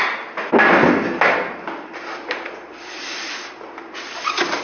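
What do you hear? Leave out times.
Metal multi-mould baking tray being handled and set down.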